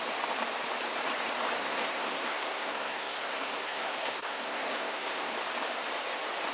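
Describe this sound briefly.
Steady rain falling, an even hiss of many drops with a fine patter and no low rumble.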